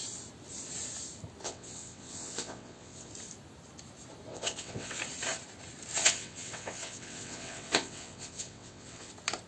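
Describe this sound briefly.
A sheet of A4 paper being folded by hand into a paper plane: soft rubbing and rustling as the sheet is handled, with irregular sharp crackles as the folds are pressed and creased flat.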